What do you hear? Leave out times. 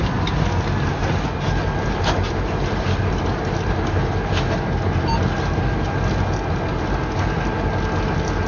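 Inside the cab of a moving EMD SD40-2 diesel locomotive: a steady engine drone with a whine, under wheel-on-rail rumble and scattered cab rattles and clicks.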